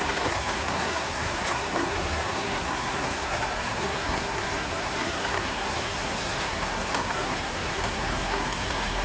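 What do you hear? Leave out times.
Steady rain falling in an even hiss, with a low rumble of traffic underneath.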